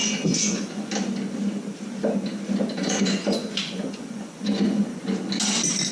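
Hand tools working bolts on the metal parts of a snow plow mount: irregular metallic clicks and clinks, with a louder clatter near the end.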